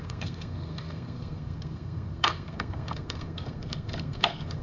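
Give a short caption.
Small screwdriver and little screws clicking and rattling against a laptop's metal hinge brackets and plastic case as the hinge screws are backed out. The clicks are scattered.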